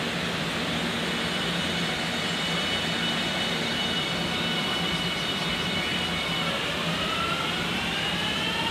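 JR Shikoku 8000 series electric train standing with a steady hum from its equipment. From about six seconds in, its traction motors whine up in several rising tones as it starts to pull away.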